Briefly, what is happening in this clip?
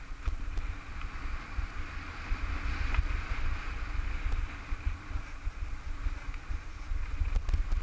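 Heavy wind rumble on the microphone of a mountain bike riding down a dirt trail, over a steady hiss of the tyres on dry dirt.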